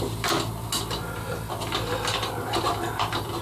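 Scattered light clicks and taps of a plastic funnel being handled and settled into a motorcycle engine's oil filler, over a low steady hum.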